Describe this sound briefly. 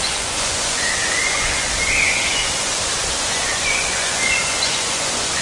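Outdoor ambience.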